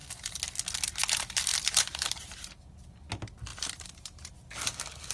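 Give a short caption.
Foil wrapper of a Magic: The Gathering booster pack crinkling and tearing as it is ripped open and the cards pulled out.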